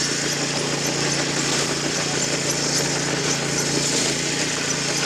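Small single-cylinder engine of a walk-behind rice binder running steadily at a constant pitch as the machine works along the rows.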